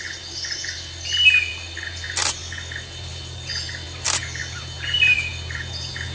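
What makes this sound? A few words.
broadbill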